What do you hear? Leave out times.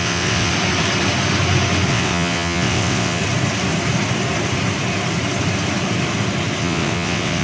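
Pigeons braising in spiced liquid in a wok over a gas burner, simmering with a steady hiss.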